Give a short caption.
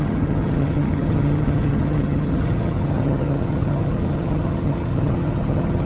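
Mokai motorized kayak's single-cylinder engine running steadily through a prototype ES-kape 2.0 muffler.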